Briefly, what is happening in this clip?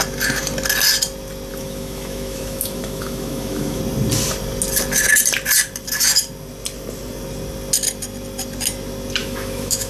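A metal spoon scraping and clinking against a pot and a mesh sieve while thick cooked bean paste is scooped and worked through.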